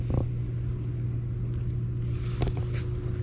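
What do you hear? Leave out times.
A steady low mechanical hum, like an engine or motor running, with a few short soft clicks over it.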